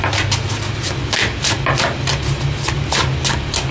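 A tarot deck being shuffled by hand: a quiet run of irregular card snaps and clicks.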